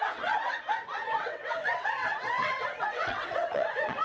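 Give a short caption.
A roomful of people laughing loudly together, many voices overlapping.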